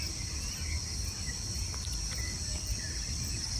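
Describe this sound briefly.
Steady high-pitched insect trilling, with a low rumble underneath and faint scattered chirps.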